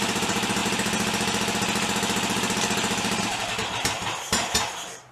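BSA B44's single-cylinder four-stroke engine running at a steady idle, its carburettor still being set up. A little under three and a half seconds in it falters, fires a few last loud beats and stops.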